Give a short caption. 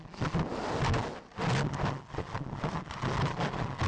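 Heavy scraping, rubbing and knocking right on a trail camera's body and microphone as an animal noses and handles it. The sound is loud and distorted, with a few short breaks.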